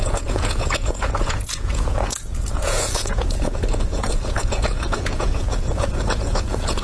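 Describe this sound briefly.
Close-miked chewing of skewered fish balls in chili-oil broth: dense, continuous wet clicks and smacks with a few louder bites.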